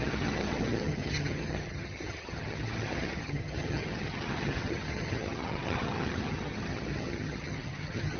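Small sea waves washing and breaking against shoreline rocks, with wind buffeting the microphone.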